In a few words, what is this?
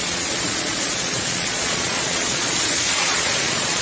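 rain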